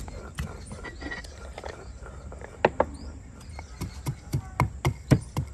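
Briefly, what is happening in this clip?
Wooden pestle pounding black peppercorns in a wooden mortar.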